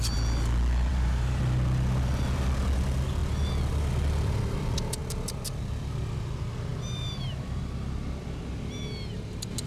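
Stray cats meowing several times, short calls that rise and fall in pitch. A low rumble runs under the first half, and a few quick sharp clicks come around the middle and again near the end.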